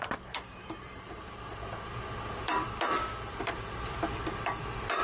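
Irregular metallic knocks and clinks from hand tools working on the rusted steel truck frame, about seven sharp strikes with a short ring, over a steady low hum.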